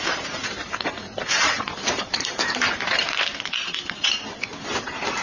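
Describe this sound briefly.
Large cooked red shrimp being peeled by hand close to a clip-on microphone: the shell and legs crackle, snap and tear in quick small clicks. A handful of louder crunching, wet bursts of biting and sucking at the meat stand out among them.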